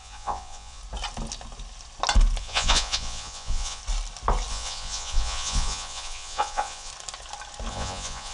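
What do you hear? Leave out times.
Sliced shishito peppers, onion and carrot sizzling in hot oil in a nonstick pan, stirred with a wooden spatula that clicks and scrapes against the pan and plate.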